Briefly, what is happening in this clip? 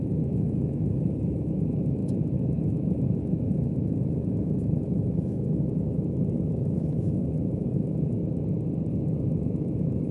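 Steady low rumble of wind buffeting the microphone at the seaside, with a few faint clicks.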